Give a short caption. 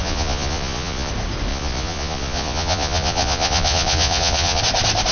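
Coloured pencil rubbing on paper in rapid, faint back-and-forth strokes that come in spells with short pauses, layering wax-based colour into a background that is becoming saturated with pigment and wax.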